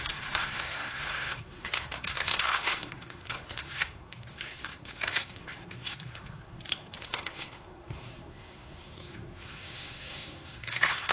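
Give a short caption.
Clear plastic cellophane sleeves around packs of scrapbook paper crinkling as they are handled and opened. The crinkling comes in bursts with quieter pauses between.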